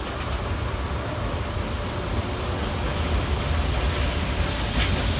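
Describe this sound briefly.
Steam locomotive approaching slowly over station tracks: a steady low rumble that grows gradually louder.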